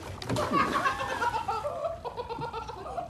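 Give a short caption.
A short vocal call.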